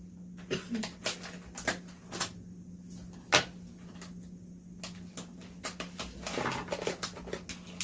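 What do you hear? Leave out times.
A plastic snack bag of Nagaraya cracker nuts crinkling in irregular bursts as it is torn open and handled.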